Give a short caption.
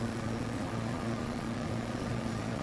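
Cordless electric pet clipper running steadily with a constant hum while shaving a cat's matted coat.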